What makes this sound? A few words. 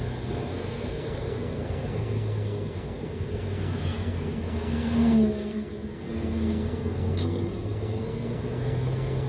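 car engine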